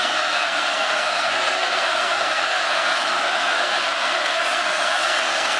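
Football stadium crowd noise: a loud, steady din of many voices held at one level without a break, as the home crowd makes noise on a third-down play.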